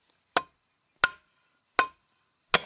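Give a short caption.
Machete blows chopping and splitting green bamboo.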